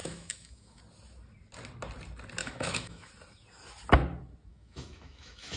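A thick textbook being handled on a wooden desk: soft paper rustles and light knocks, then one sharp thump about four seconds in as the book is shut.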